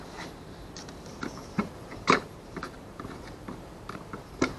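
Scattered small clicks and taps of a hand tool and small nut-and-bolt hardware being handled on a plastic fish-finder mount. A sharper knock comes about two seconds in, and another near the end.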